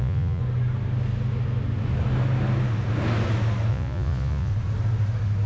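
Car engines running with a steady low rumble; a little over two seconds in, one car's engine swells louder for about a second and a half as it pulls away, then eases back.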